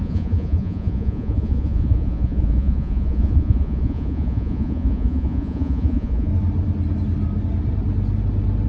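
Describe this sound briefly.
Inside a Scania OmniCity CN230UB city bus on the move: a loud, steady drone of the running bus, dominated by its engine cooling fan, which drowns out the engine itself.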